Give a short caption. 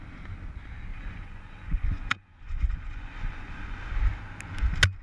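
Downhill mountain bike ridden fast down a dry dirt trail, heard from a helmet camera.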